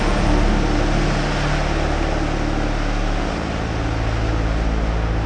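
A deep, steady rumbling drone of held low tones with a rushing hiss over it; the low tones shift a little about three seconds in.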